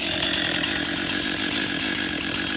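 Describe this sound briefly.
A Stihl MS 261 C chainsaw.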